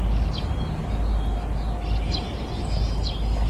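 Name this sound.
birds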